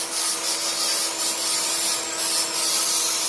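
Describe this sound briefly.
Electric arc welding on steel bars: a continuous crackling sizzle with a few brief breaks, over a steady hum.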